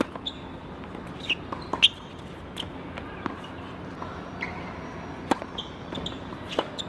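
Tennis balls struck by rackets and bouncing on a hard court: sharp hits a second or two apart, with short high squeaks of shoes on the court, over a steady background hum.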